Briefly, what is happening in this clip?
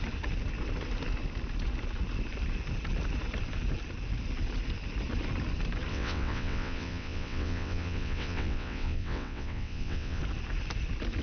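Mountain bike riding down a dirt trail: a steady rumble of tyres and wind on the action camera's microphone, with frequent clicks and rattles from the bike over rough ground.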